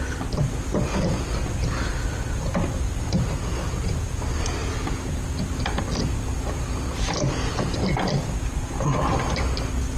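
Irregular light metallic clicks and knocks as a Suzuki RM250 two-stroke dirt-bike cylinder is worked down onto the crankcase by hand. The knocks are scattered, with a quicker cluster in the second half.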